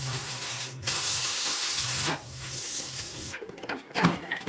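Plasma cutter hissing as it cuts the steel plate of a wrecker bed, with a short break about a second in. It stops about three and a half seconds in and a few sharp metal knocks follow.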